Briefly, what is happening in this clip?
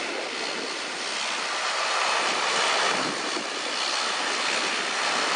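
Airbus A320neo turbofan engines at low taxi power as the airliner taxis by: a steady rushing jet noise.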